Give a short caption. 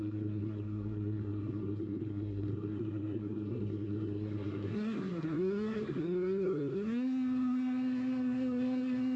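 Old Polaris RMK snowmobile's two-stroke twin engine under way.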